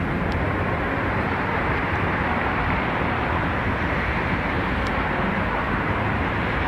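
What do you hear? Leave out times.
Steady hiss and rumble of city street traffic on a wet road.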